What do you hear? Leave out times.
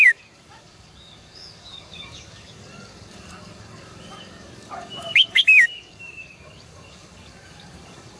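Caged red-whiskered bulbul calling.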